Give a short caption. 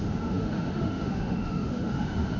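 MBTA train running on the rails.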